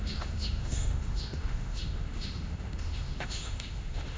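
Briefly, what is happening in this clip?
Birds calling repeatedly in short high chirps.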